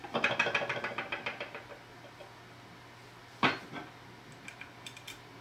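Small metal screws clinking and rattling quickly for about a second and a half as they are handled and set into the holes of a metal filter wheel, then one sharp click near three and a half seconds in and a few faint ticks.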